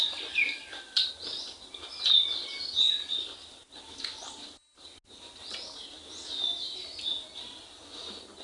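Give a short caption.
Small birds chirping over and over, quick high chirps and short sliding notes, with faint clicks beneath.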